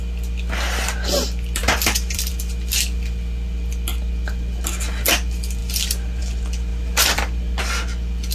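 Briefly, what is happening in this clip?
Scattered light clicks and taps of small plastic nail supplies, swatch sticks and polish bottles, being handled and lined up on a table.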